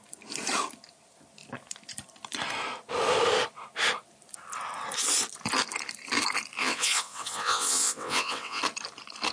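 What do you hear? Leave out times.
Close-miked eating of spicy ramen with kimchi: noodles slurped in long, loud pulls.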